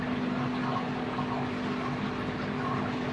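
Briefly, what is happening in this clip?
Aquarium air stones bubbling steadily, a continuous fizzing of fine air bubbles through the water, with a steady low hum underneath.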